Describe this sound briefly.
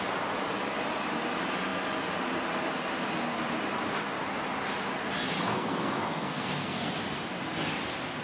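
Loud steady rumble on a ferry's enclosed steel car deck as a coach bus drives off, its diesel engine running under the ship's own machinery noise.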